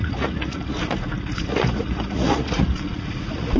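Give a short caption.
Wind buffeting the microphone over a steady low hum aboard a small aluminum boat.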